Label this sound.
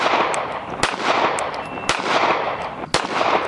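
handgun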